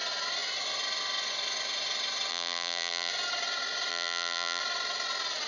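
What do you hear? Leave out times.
A CNC router's electric spindle motor running with a steady high whine.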